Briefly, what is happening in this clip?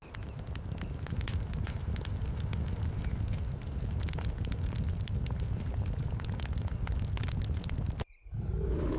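Campfire crackling with many sharp pops over a low rumble.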